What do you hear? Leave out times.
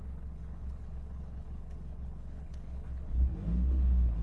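PT Cruiser engine started from the cabin: a few clicks.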